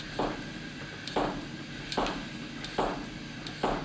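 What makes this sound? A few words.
bicycle pump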